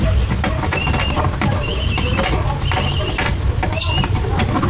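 Light, irregular clicks and taps of clear plastic refrigerator drawers and door shelves being handled, over a low hum. A few short, high, level chirps come in the middle.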